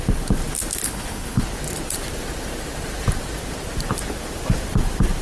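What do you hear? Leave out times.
Oil pastel crayon stroking and tapping on drawing paper in short, quick strokes.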